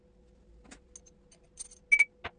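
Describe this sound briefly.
Glass spice jars clinking and their caps clicking as they are picked up, set down and opened on a countertop, with short ringing glass taps scattered throughout and a brief rattle of shaken spice.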